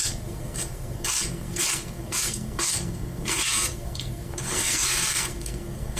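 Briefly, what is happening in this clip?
A freshly sharpened gyuto kitchen knife, ground from a high-speed-steel saw blade, slicing through a sheet of paper held in the air: a quick series of short slicing hisses.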